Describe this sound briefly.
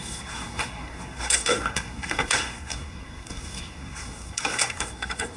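Sharp clicks and knocks of hand work on a sliding compound miter saw, with a plastic square being set on its table against the blade.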